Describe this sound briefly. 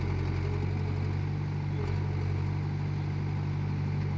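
Caterpillar E70 hydraulic excavator's diesel engine running steadily while the boom and bucket work.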